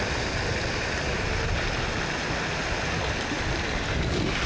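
Steady wind and water noise outdoors, with a single faint click about three seconds in.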